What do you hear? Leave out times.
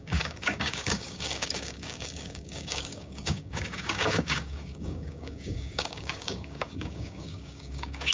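Handling a Huglu XR7 12-gauge shotgun, its box magazines and parts in a foam-lined hard plastic case. Sharp clicks and knocks come at irregular intervals over softer rustling.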